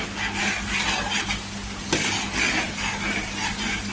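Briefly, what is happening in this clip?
Metal ladle stirring and scraping through chili-shallot sambal paste frying in oil in a wok, with a light sizzle.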